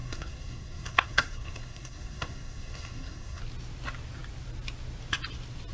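Scattered small clicks and taps of a plastic wall plate and motion sensor being handled against an electrical wall box, the two loudest close together about a second in, over a low steady hum.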